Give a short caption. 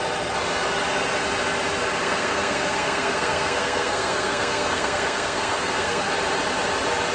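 Steady jet engine and airflow noise in the cockpit of a Boeing 737 Classic full flight simulator during the climb, a constant hum with several held tones.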